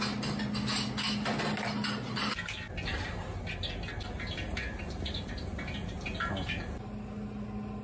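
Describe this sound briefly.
Kitchen prep clatter: quick clicks and clinks of utensils and dishes over a steady low hum.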